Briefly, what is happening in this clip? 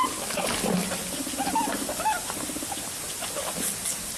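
Abyssinian guinea pigs chewing cucumber: a rapid patter of small wet crunching clicks.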